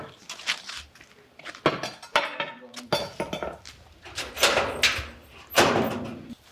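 A run of sharp knocks and bangs on something hard, about a dozen irregular hits, the louder ones ringing briefly.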